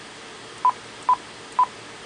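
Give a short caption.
Key-press beeps from a Uniden Loud & Clear DECT 6.0 cordless handset as its phone book entries are deleted one by one: about thirty short beeps at one pitch, irregularly spaced and sometimes in quick pairs.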